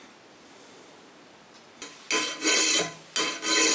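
Hand file rasping across a metal dagger guard clamped in a bench vise: two long strokes, about a second apart, in the second half, with the metal ringing under the file.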